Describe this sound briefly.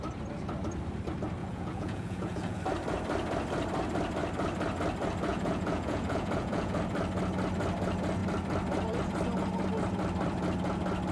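Vintage tractor engine idling steadily.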